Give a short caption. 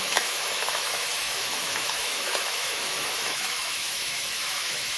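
Shrimp frying in oil, a steady sizzle with a few sharp pops.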